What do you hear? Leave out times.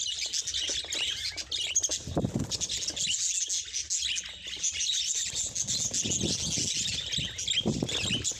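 A flock of budgerigars chattering without a break, a dense warble of high chirps and squawks, with low wing flaps now and then.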